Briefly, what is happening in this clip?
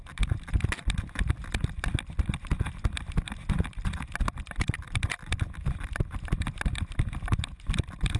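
Rapid, continuous deep thumping from a galloping dog's strides jolting the GoPro strapped to its back, with wind rushing over the microphone.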